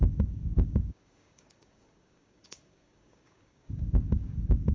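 Heartbeat heard through a stethoscope, beating about three times a second. It cuts out suddenly about a second in and comes back near the end.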